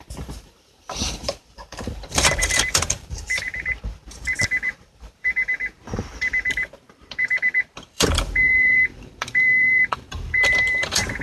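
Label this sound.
car chime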